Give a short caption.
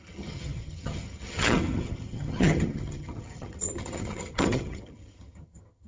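Manual doors of a 1980 IFMA traction elevator being handled and shut.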